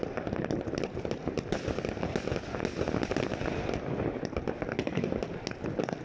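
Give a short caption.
Fireworks going off in rapid succession: a dense run of bangs and crackling pops.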